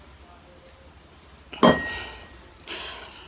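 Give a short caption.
A man breathing hard through dumbbell lifts.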